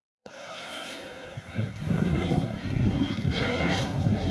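700 cc snowmobile engine running, starting about half a second in, then getting louder with its pitch rising and falling as it is revved.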